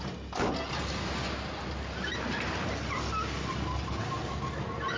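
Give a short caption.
Car engine running with a steady low rumble.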